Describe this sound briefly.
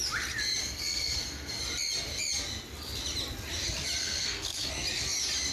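Many birds squawking and chirping in short, repeated, shrill calls.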